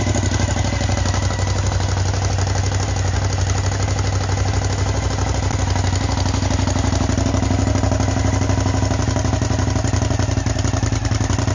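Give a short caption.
Suzuki SV1000S's 996 cc V-twin running steadily through Scorpion titanium slip-on exhausts.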